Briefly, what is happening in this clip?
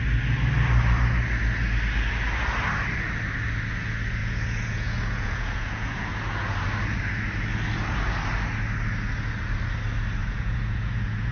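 Road traffic: cars passing one after another over a steady low rumble.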